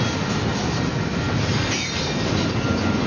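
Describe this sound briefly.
Double-stack container well cars rolling past close by: a steady rumble of wheels on rail with repeated clicks as wheels cross rail joints.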